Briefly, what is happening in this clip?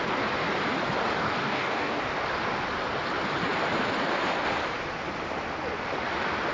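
Small waves lapping and washing up onto a sandy beach: a steady surf hiss.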